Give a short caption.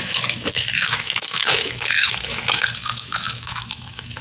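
Close-miked crunching and chewing of Kyochon Honey Combo fried chicken, the crisp glazed coating crackling with each bite and chew.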